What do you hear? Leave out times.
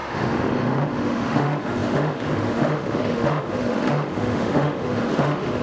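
Heavy truck diesel engines on loud open exhaust pipes, pulling away under hard throttle, the engine note climbing and stepping as the gears change.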